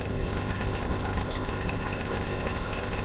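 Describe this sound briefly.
Wind rushing over the microphone of a handlebar-mounted camera on a fast road-bike descent: a loud, steady rumble that does not let up.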